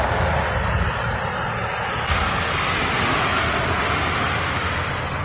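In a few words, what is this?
engine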